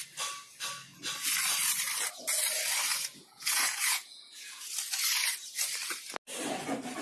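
Steel trowel scraping and smoothing wet cement mortar on a concrete stair slab: a rasping hiss with each pass, in repeated strokes about one a second.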